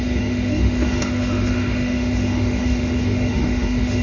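Electric nail drill (e-file) humming steadily, with a few faint clicks as a ceramic bit is swapped in the handpiece.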